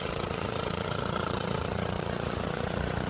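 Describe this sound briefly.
Small engine of a motorbike-style bicycle running steadily under way.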